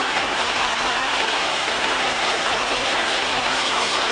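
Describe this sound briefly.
Heavy, continuous automatic gunfire in a firefight: rapid shots from automatic weapons, close together and overlapping.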